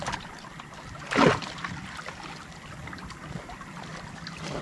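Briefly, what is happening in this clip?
Water trickling and running through a breach in a beaver dam, with irregular splashes and knocks as debris is worked loose from the dam.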